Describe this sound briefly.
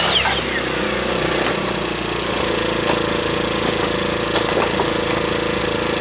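Portable generator running steadily throughout.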